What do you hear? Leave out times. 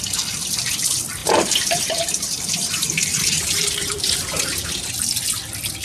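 Tap water pouring into a black two-handled karahi and splashing out as the pan is rinsed and rubbed clean by hand, with a few short knocks.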